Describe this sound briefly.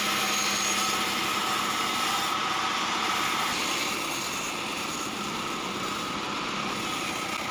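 Sawmill band saw running steadily, its blade cutting through a very hard acacia log.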